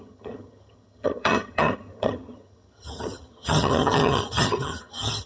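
A Fairmont railway speeder engine being turned over by hand, not yet running: a few sharp knocks, then from about halfway a quick run of loud, rough strokes, about four a second.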